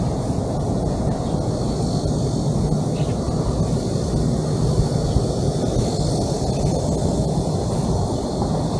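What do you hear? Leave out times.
Steady outdoor background: a low rumble with a faint, even high insect hum above it.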